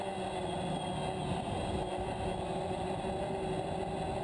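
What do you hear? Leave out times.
DJI Phantom quadcopter's motors and propellers buzzing steadily, heard up close from the GoPro mounted on the drone, the pitch wavering slightly as it manoeuvres.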